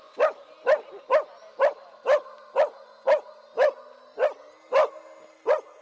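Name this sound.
dog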